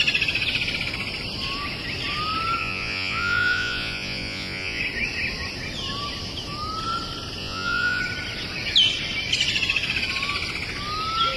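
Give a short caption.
Outdoor ambience of birdsong over a steady high insect drone.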